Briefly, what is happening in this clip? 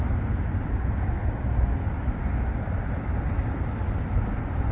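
Steady outdoor rumble with wind buffeting the microphone.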